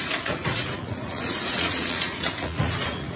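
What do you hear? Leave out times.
Chain link fence weaving machines running.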